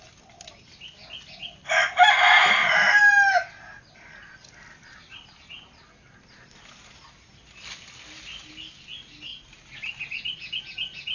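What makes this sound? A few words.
rooster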